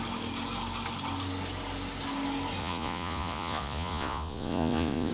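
Kitchen faucet running, a steady stream of water splashing into the sink.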